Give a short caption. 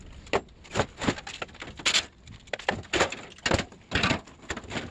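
Irregular metallic clinks, clicks and scrapes from the sheet-metal housing, screws and tools of an air-conditioner condenser unit being taken apart by hand, its fan grille lifted off.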